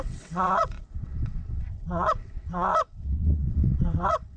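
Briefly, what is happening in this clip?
Goose honking: about eight short, loud honks at uneven spacing, each breaking from a low note up to a higher one, over a low rumble of wind on the microphone.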